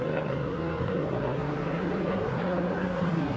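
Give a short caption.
Road traffic with the steady low drone of an idling engine, which changes pitch abruptly a few times.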